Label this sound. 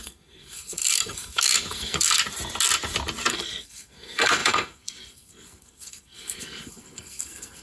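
ratchet wrench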